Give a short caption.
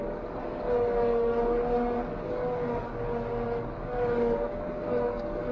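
Claas Jaguar 830 self-propelled forage harvester running under load while chopping, heard from inside its cab.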